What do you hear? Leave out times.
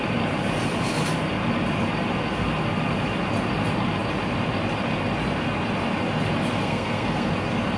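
Three-armed metal fidget spinner spinning on a tabletop, its bearing giving a low, steady rumbling whir through the table.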